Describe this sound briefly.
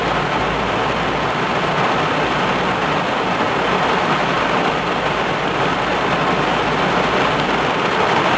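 Heavy rain falling on a car's roof and windshield, heard from inside the car as a dense, steady hiss of drops.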